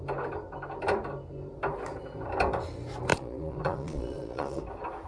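Front-loading washing machine drum turning with water inside, a small ball tumbling in the steel drum and knocking against it irregularly, over a steady low motor hum.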